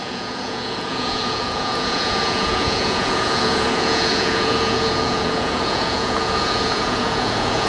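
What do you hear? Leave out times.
Airbus A321neo's twin turbofan engines running at taxi power: a steady jet whine over a broad engine rush.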